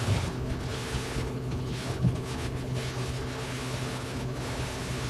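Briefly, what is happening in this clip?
A stove being scrubbed: a continuous rubbing noise that swells and eases, over a faint steady hum.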